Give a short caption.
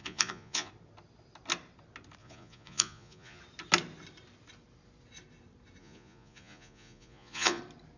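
Metal wrench turning the bolt that holds an encoder bracket on a longarm quilting machine's carriage, loosening it.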